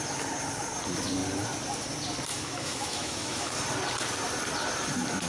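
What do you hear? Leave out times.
Outdoor insect ambience: a steady high-pitched insect drone.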